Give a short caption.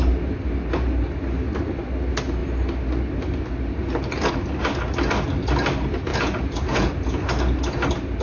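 A CNY computerized embroidery machine running, with a steady low hum and irregular mechanical clicking from its needle and frame mechanism.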